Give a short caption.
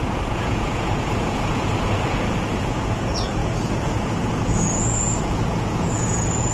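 Steady noise of city road traffic.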